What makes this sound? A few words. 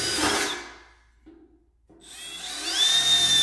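drill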